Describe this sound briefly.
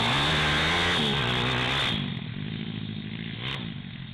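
Pit bike engine revving hard close by, its pitch rising and falling repeatedly as the throttle is worked.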